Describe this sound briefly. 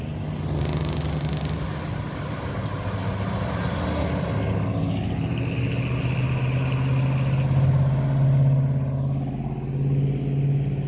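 Classic cars driving past one after another, their engines running as they pull away down the street.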